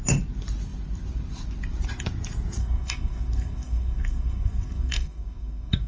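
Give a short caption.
Brass gears, steel shafts and a brass frame plate of a Babcock milk-fat tester's gear train being fitted together by hand: scattered small metallic clicks and clinks.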